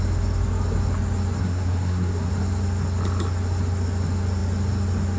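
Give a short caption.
Steady low electrical hum with a faint high whine above it, with a few faint clicks scattered through it.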